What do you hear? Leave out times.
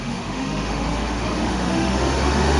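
Garbage truck running, its engine revving up and settling back several times, with scattered metallic clanks and bangs.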